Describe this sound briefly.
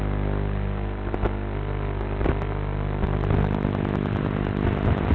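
Walkera F210 racing quadcopter's brushless motors and propellers.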